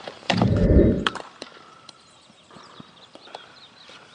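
Wind buffeting the microphone outdoors, a loud low rumble from about half a second in that lasts under a second. Scattered sharp knocks and faint bird chirps sound through the rest.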